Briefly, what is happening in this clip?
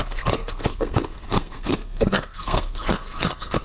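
Crushed ice being crunched between the teeth, close to a clip-on microphone.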